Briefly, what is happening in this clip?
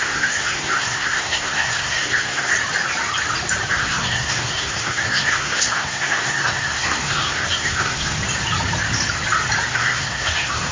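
Steady rain falling: a continuous hiss with dense, fine pattering of drops.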